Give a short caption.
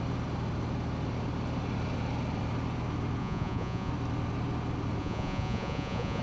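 A small engine running steadily with a low, even hum.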